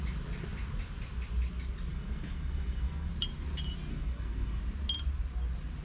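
A few sharp clicks as the small parts of a motorcycle hydraulic brake master cylinder are handled, about four times in the second half, over a low steady rumble.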